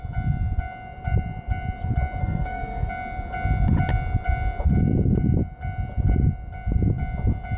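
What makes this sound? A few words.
train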